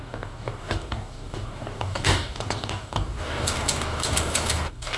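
Foley of a manual typewriter being typed on: scattered clicks and one sharp knock about two seconds in, then a quick run of key strikes in the second half.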